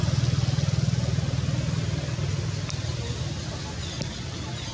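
A vehicle engine's low, pulsing rumble, fading away over the first half as it passes. A couple of sharp clicks follow near the end.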